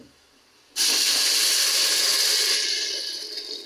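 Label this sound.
blender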